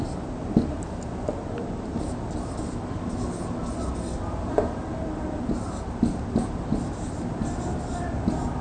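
Marker writing on a whiteboard: short scratchy, squeaky strokes with a few light taps as letters are formed.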